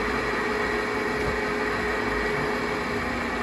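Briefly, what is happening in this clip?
Metal lathe running at a steady speed: an even motor hum with a few held tones, as a spinning chuck-held part is polished by hand with an abrasive pad.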